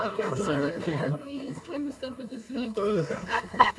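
Several voices talking over one another, with laughter starting near the end.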